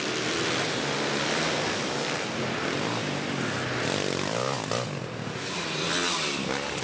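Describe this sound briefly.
Several pit bike engines revving, their pitch sweeping up and down over and over as the small dirt bikes accelerate and back off, the sounds of more than one bike overlapping inside a hall.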